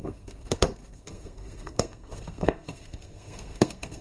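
Paper gift bag handled and tilted open: a handful of sharp rustles and taps from its stiff paper sides and contents.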